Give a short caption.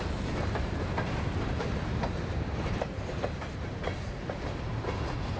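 Empty covered hopper cars of a freight train rolling past close by: a loud, steady rumble with the clickety-clack of wheels over rail joints and many sharp clicks and rattles.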